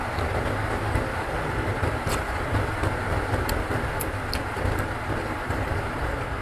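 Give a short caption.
Heavy rain, a steady rumbling wash. Scattered small clicks of chewing and handling food are heard over it.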